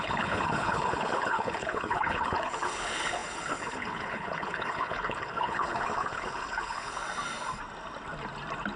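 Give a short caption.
Scuba regulator breathing underwater. Short hissing inhalations alternate with longer bubbling rushes of exhaled air, in a slow cycle of a few breaths.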